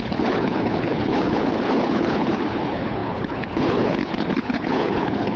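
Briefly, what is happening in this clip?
Fireworks going off: a dense, continuous crackling and popping that keeps on without a break.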